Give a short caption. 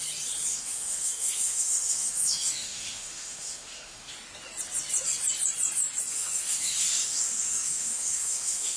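Small birds chirping.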